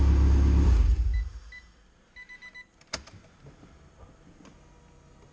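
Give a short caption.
Acura Integra GSR engine heard from inside the cabin.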